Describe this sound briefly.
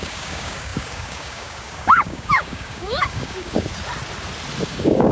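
Wind with small waves washing on a sandy sea shore.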